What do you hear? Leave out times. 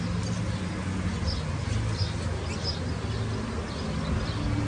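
Outdoor ambience.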